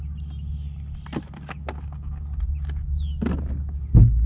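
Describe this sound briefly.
Tackle being handled on a bass boat's deck while a swimbait is changed: scattered clicks, rattles and light knocks over a steady low hum.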